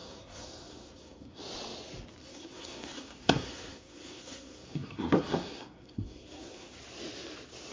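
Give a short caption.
Hardwood flooring being laid: sharp wooden knocks and clacks at irregular intervals as planks are set and fastened into place.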